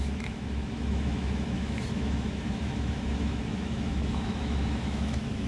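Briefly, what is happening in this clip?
Steady low mechanical hum.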